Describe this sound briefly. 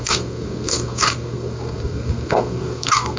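Slime being stretched, squeezed and pressed by hand, giving irregular sharp pops and crackles from trapped air, over a faint steady low hum.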